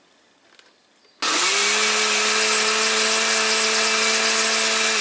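Countertop blender starting up about one and a half seconds in and running at a steady pitch, blending puréed zucchini and milk with red jello; it cuts out right at the end.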